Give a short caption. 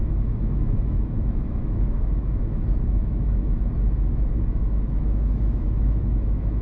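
A car driving along a road: a steady low rumble of tyre and engine noise.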